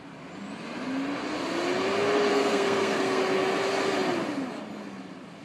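Front-loader garbage truck's engine revving up, holding high for about two seconds, then dropping back to idle, the throttle-up that drives the truck's hydraulics while it works its lifting arms.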